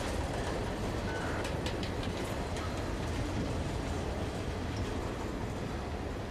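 Freight train cars, tank cars and a boxcar, rolling past with a steady rumble of wheels on rail and a few clicks of wheels over rail joints, easing slightly in loudness.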